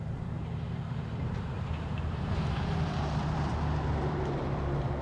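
Steam locomotives 5917, a NSWGR 59 class 2-8-2, and R766, a Victorian R class 4-6-4, working hard as they haul a train, growing louder as they approach.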